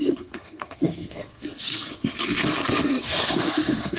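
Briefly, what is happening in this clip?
Cardboard gift box being handled and opened: the flaps and the packing inside rustle and scrape in bouts, with many small clicks and taps.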